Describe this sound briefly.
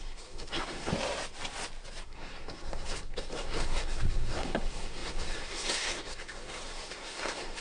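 Nylon fabric rustling and rubbing as a sleeping bag is pulled out of its stuff sack, with a few louder bumps from the handling.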